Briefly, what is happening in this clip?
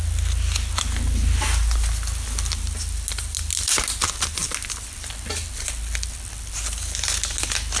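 Thin plastic card sleeve crinkling, with light clicks and taps as a sleeved trading card is handled and set down on a small display easel.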